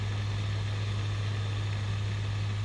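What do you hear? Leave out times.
Twin Garrett TPE331 turboprop engines and propellers of a CASA NC-212-200 Aviocar in cruise, heard inside the cockpit as a steady drone with a strong deep hum. The level swells and dips slightly but the engines do not change.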